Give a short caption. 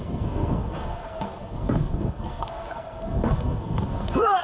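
Pro scooter wheels rolling over a Skatelite-sheeted wooden pump track: a rough rumble that rises and falls as the rider pumps the rollers, broken by several sharp knocks of wheels and deck striking the ramp surface.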